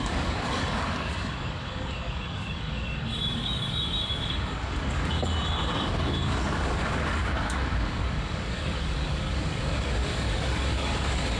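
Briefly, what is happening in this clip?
Steady road-traffic rumble with car horns tooting.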